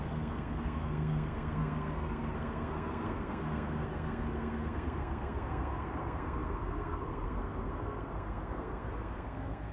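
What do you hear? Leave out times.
A distant engine drone, its pitch wavering slightly, over a steady low rumble of wind.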